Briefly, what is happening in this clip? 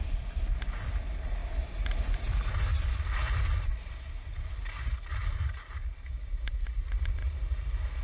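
Wind buffeting a body-worn camera's microphone while skiing fast downhill, a heavy low rumble mixed with the hiss and scrape of skis on packed snow.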